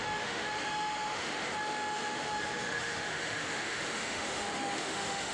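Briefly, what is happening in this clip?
Boeing 777's GE90 turbofan engines spooling up to takeoff thrust.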